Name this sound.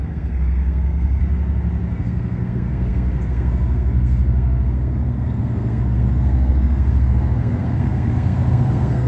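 diesel locomotive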